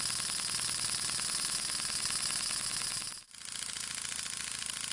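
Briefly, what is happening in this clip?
Single-cylinder model steam engine, hand-machined to Elmer Verberg plans, running fast: a rapid, even clatter of exhaust beats over a steady hiss.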